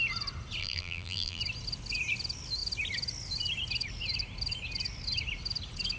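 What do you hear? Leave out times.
Woodland ambience: an insect chirping in a fast, even pulse, with birds giving many short sweeping calls over it and a steady low rumble underneath.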